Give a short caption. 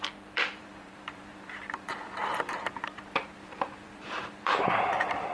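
Handling noise of a brass lock cylinder and small metal tools on a plastic cutting board.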